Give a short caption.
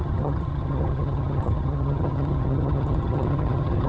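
Car driving in the rain, heard from inside the cabin.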